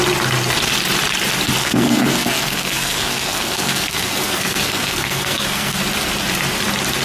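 Onions and curry leaves frying in hot coconut oil in a kadai: a steady sizzle with small crackles.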